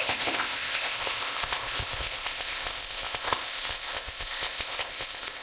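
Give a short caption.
Oil sizzling and crackling steadily in hot frying pans as strips of stir-fry vegetables and sea bass fillets fry.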